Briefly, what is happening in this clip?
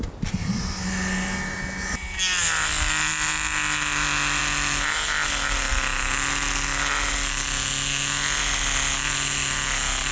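Small corded handheld rotary tool running at high speed, its bit cutting into a wooden lure body to make the recess for the lead ballast.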